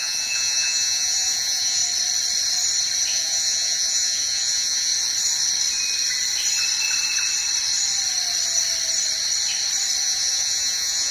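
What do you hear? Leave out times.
Tropical rainforest insect chorus.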